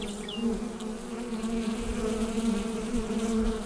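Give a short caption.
A mass of honeybees buzzing together at a hive: a steady, dense drone that swells and dips slightly.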